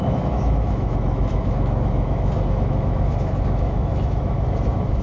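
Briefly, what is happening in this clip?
Cabin sound of a 2005 MAN NL263 Lion's City city bus under way: its MAN D2866LUH27 straight-six diesel and Voith Diwa automatic drivetrain running steadily under a low drone with road rumble. Occasional light rattles and clicks come from the interior.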